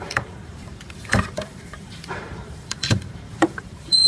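Two-pole voltage tester's probes clicking and tapping against the contactor's terminals several times, the sharpest about one and a half seconds in. Near the end the tester's buzzer starts a steady high-pitched beep as it registers a reading.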